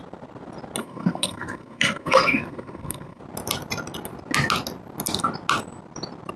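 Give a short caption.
Small birds pecking and cracking seed at a bird feeder: scattered sharp clicks and crunches.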